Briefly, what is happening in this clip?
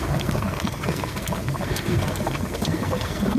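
Mud pots bubbling: thick hot mud popping and gurgling in a steady run of small, irregular plops.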